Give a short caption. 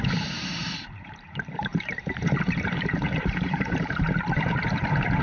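Scuba diver breathing through a regulator underwater.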